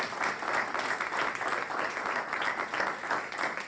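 A congregation applauding: many hands clapping quickly and steadily in a dense patter.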